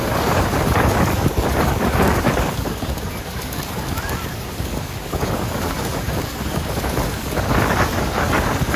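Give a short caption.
Steady rushing roar of Niagara's Horseshoe Falls, heard from a tour boat on the river close below it. The noise swells and eases in uneven waves.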